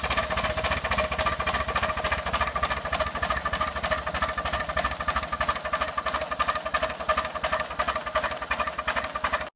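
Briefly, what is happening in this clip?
Live-steam 4-6-0 model locomotive running on compressed air with its wheels spinning free on blocks: rapid, regular exhaust beats of air from the cylinders, with a steady tone underneath, the even beat of correctly set valves.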